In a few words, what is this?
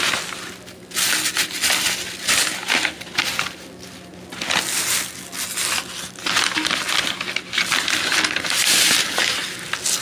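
plastic bag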